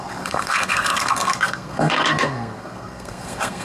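Clear hard-plastic card holders and packaging handled by fingers: a quick run of clicks and scrapes, then a lone click near the end.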